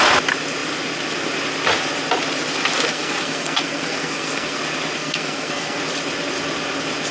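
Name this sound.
tractor engine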